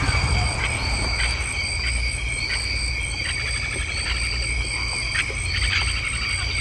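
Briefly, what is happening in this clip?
Chorus of calling insects.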